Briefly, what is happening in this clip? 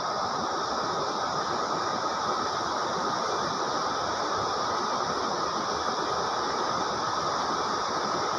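Heavy rain falling steadily with a dense hiss.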